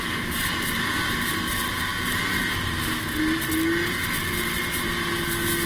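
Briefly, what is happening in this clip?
2005 Arctic Cat F6 EFI snowmobile's two-stroke twin engine running at a steady cruising speed.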